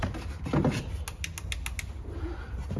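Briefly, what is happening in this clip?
Scattered clicks and knocks of hard plastic as push-fit fixings are pressed into the holes of a car's engine-bay covers.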